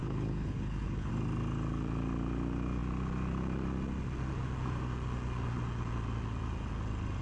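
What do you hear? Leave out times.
Harley-Davidson Forty-Eight's air-cooled V-twin running under way.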